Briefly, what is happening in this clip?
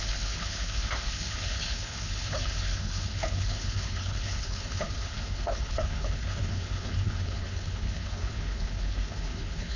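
Food frying in a pan, sizzling as it is stirred, with a utensil tapping against the pan now and then over a steady low rumble.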